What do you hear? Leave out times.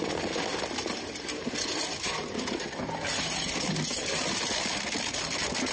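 Twin-shaft industrial shredder running under load, its cutter discs crushing refrigerator plastic, foam and metal with loud, continuous cracking and crunching.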